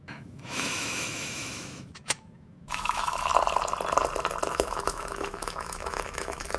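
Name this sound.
pouring water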